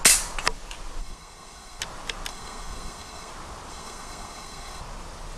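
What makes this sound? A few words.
air rifle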